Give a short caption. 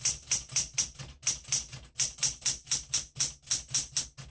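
Fast touch-typing on a Smith-Corona Galaxie Deluxe manual typewriter set to low touch pressure.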